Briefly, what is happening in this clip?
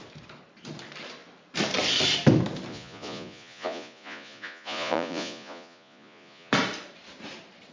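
A cardboard box being cut down and pulled away from a tool cabinet: irregular rustling and scraping of cardboard with a few sudden knocks.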